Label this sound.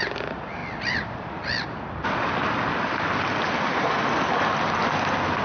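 crow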